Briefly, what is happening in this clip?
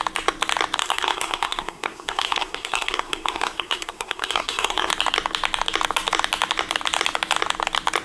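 Continuous fast typing on a TX Keyboards HJ-75 custom mechanical keyboard with lubed Gateron Yellow linear switches, PBT keycaps and an acrylic sandwich-mount case.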